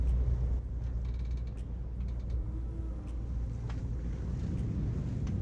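Steady low rumble of a sailboat's inboard engine motoring, with wind noise and a few short creaks and clicks from the boat's fittings.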